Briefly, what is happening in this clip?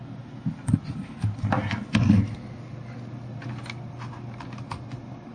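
Scattered clicks and taps of computer keys and mouse buttons at irregular intervals.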